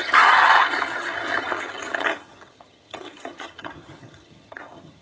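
'Mother Nature Says' See 'n Say talking toy: a loud sound plays from its built-in speaker for about two seconds after the lever pull, then scattered light plastic clicks as the dial and pointer are turned by hand.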